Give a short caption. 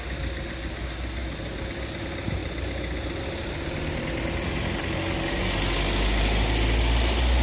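A motor vehicle drives past close by on a street.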